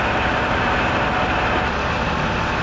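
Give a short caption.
Steady vehicle engine and traffic noise.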